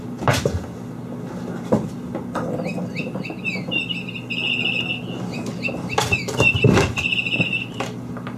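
A small bird chirping and trilling in short high bursts from about three seconds in until about eight seconds in. Scattered thumps and knocks of kittens jumping and landing, the loudest about seven seconds in.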